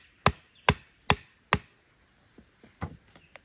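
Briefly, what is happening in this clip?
Wooden stakes being driven into forest ground with a piece of wood used as a mallet.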